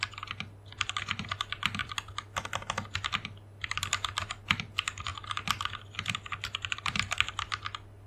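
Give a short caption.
Fast, continuous typing on a custom 60% mechanical keyboard with lubed Gateron Milky Top Black linear switches, a polycarbonate plate, DSA keycaps and a clear plastic case. Dense key clicks with a few short pauses.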